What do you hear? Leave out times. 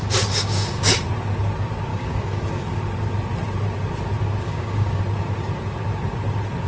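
Steady low background rumble.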